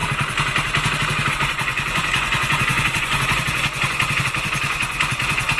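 Hero BS6 100 cc single-cylinder fuel-injected motorcycle engine idling with a steady, even beat. It holds the factory-set idle speed, which loosening the idle-adjust nuts on the throttle body does not lower.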